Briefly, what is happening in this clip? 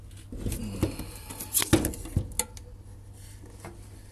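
Handling noise inside a washing machine's cabinet: scattered clicks and light knocks of hands and parts against the drum and housing, over a low steady hum.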